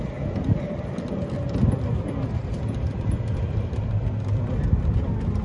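Open resort buggy on the move: a steady low rumble of its running and tyres on the path, with wind over the open sides. Faint high-pitched chirping comes and goes during the first half.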